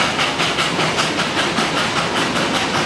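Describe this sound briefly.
Narrow-gauge 2-6-2T steam locomotive 12A working hard up a steep 1 in 30 grade after restarting from a stall on slippery rails.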